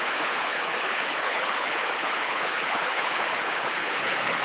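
Flowing water rushing steadily.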